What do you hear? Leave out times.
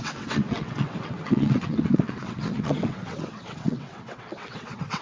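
Rottweiler panting hard close to the microphone, in quick short breaths, with scattered clicks and rustles as the dog presses against the person filming.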